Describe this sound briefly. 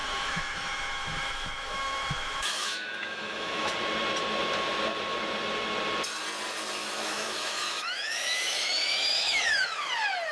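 Power tools running in a woodworking shop, in several edited stretches: a steady motor whine from the CNC router's spindle.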